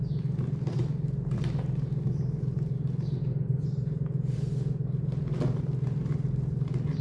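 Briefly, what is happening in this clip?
Hands squeezing and crumbling soft homemade gym chalk and loose chalk powder, with light irregular crunches and crackles. A steady low hum runs underneath and is the loudest sound throughout.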